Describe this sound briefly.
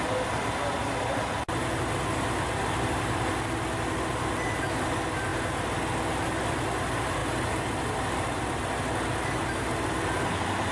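HOT7000-series diesel multiple unit idling at a station platform, its diesel engines running with a steady low hum.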